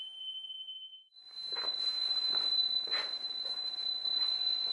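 Loudspeaker driven by a signal generator sounding a steady pure tone at 3061 Hz that cuts off just over a second in. After a brief gap, a higher steady tone at about 4020 Hz starts and holds.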